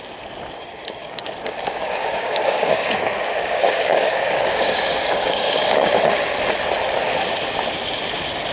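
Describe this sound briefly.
Huffy Slider drift trike rolling down wet asphalt.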